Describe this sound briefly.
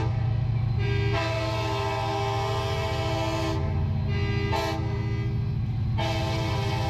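A Wheeling & Lake Erie diesel locomotive's air horn sounds the grade-crossing pattern.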